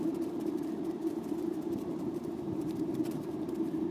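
Skateboard wheels rolling steadily over pavement while being towed along: a continuous rumble with many small scattered ticks over it.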